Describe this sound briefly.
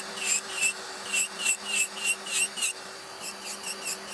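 Electric nail drill filing gel off a nail.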